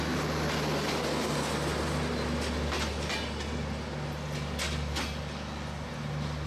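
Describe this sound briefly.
Passenger coaches of the Sundarban Express intercity train rolling past close by at speed: a rapid, irregular clatter of wheels over rail joints over a continuous loud rumble.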